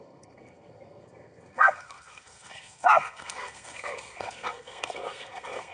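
A dog barks twice, sharply, about a second apart, then rapid panting at about three breaths a second.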